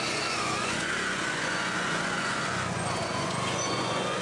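A small engine running steadily with a slightly wavering pitch, over continuous street noise.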